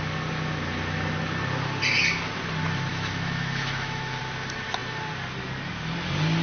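An engine running steadily with a low hum, rising in pitch from about six seconds in as it speeds up, with a short high rustle about two seconds in.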